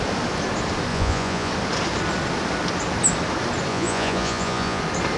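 Steady wind noise in snowy woods, with a few faint, short, high chirps of small birds and one sharper high chirp about three seconds in. A brief low bump of wind or handling on the microphone comes at the very start.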